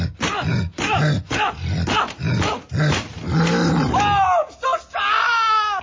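A man grunting in a quick rhythm, about two to three grunts a second, with a smack on each as boxing-gloved punches smash watermelons. In the last second and a half a higher voice with sliding pitch takes over.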